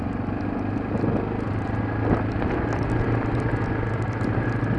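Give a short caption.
Trail motorbike engine running steadily under way on a rough, snowy track, with rumble and crackle from the ride.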